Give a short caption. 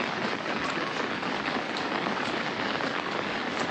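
Steady rain falling, an even hiss with occasional individual drops standing out.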